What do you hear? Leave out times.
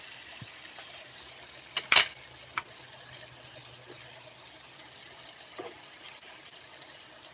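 Steady sizzle of chicken intestine frying in hot oil in a pan.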